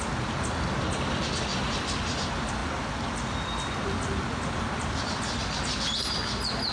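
Outdoor daybreak ambience: insects chirping in short repeated high ticks over a steady hiss, with a bird giving a quick run of sharp, high call notes about six and a half seconds in.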